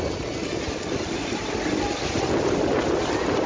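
Strong wind buffeting the phone's microphone on the open deck of a tour boat, over a dense low rumble of the boat and churning water near the falls.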